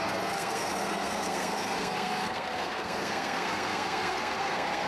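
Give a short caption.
Go-kart engine running hard, heard from on board the kart. Its note rises and falls again and again as the kart accelerates out of corners and lifts into them.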